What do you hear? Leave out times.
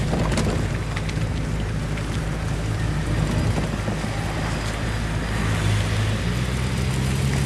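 Towing vehicle's engine running with a steady low hum, mixed with wind buffeting the microphone and road noise as the boat is pulled on its trailer.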